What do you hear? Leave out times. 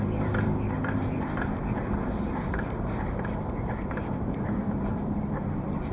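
Air compressor converted to a Stirling engine, its ringless pistons and flywheel turning over freely.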